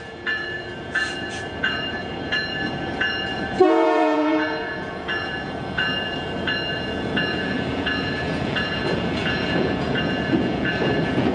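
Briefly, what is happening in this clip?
Diesel locomotive of a freight train sounding its multi-chime horn for a level crossing.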